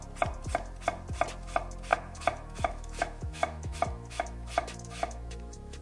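Masutani VG-1 nakiri slicing through mango and knocking on an end-grain wooden cutting board, a steady rhythm of about three chops a second that stops about four and a half seconds in.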